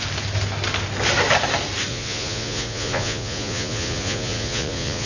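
Cooked rice frying with a sizzle in butter in a hot pan over a gas flame, tossed and stirred so that repeated swishes and rattles of the grains sound over the steady hiss. A steady low hum runs underneath.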